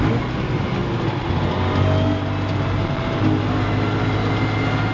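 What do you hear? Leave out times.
BMW M3 E92's 4.0-litre V8 breathing through a full Akrapovic exhaust, heard from inside the stripped cabin at full-speed track driving. It climbs in pitch again and again as it pulls through the gears, with brief breaks at each upshift.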